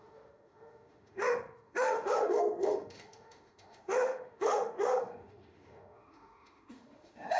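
A dog barking in the kennels of an animal shelter, in short loud runs: one bark, then a quick string of about four, then three more, and a last bark near the end.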